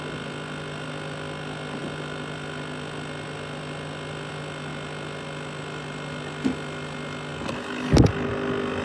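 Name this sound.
laptop fan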